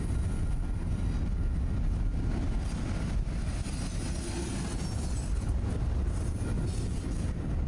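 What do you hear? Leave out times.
Intermodal freight train's double-stack well cars and trailer cars rolling slowly past: a steady heavy rumble of steel wheels on rail.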